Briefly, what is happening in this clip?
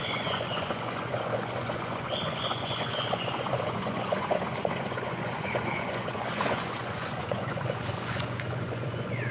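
Steady, high-pitched insect chorus, crickets or cicadas in the field vegetation.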